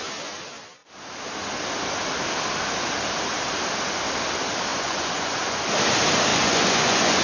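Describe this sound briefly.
Steady rushing of a waterfall pouring into its plunge pool.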